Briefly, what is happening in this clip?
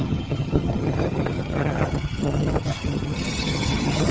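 Rear-loader garbage truck's engine running steadily, with irregular knocks, clicks and creaks from the packer and the load in its hopper.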